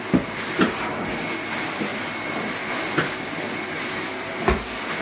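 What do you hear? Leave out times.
Carpet extraction wand running over carpet: a steady hiss of suction with a faint held whine, broken by frequent irregular knocks and clicks as the wand is worked back and forth.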